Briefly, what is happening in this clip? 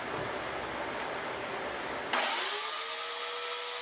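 A fan hums steadily.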